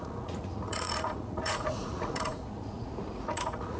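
Ratchet wrench clicking in several short spurts as the oil drain plug is tightened by hand.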